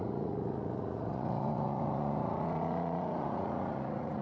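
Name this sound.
engine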